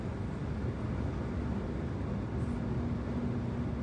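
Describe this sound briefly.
Steady in-cabin road and wind noise of a Citroën C4 Cactus 1.6 THP cruising at about 140 km/h on cruise control, with a faint steady hum under the tyre and wind noise.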